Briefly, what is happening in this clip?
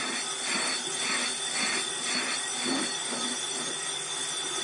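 Metal lathe turning a cast-iron truck brake drum, a single-point tool cutting its inner braking surface with a steady, high-pitched ringing whine from the cut.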